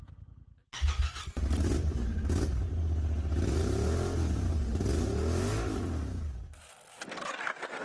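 An engine starts suddenly about a second in and revs up and down twice with a heavy low rumble, then dies away near the end.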